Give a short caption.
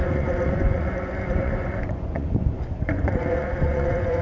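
Bicycle ride heard from a bike-mounted camera: a steady low wind rumble on the microphone.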